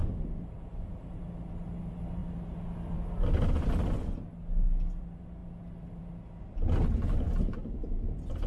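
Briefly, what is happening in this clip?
Steady engine and road rumble inside a semi-truck cab on the highway.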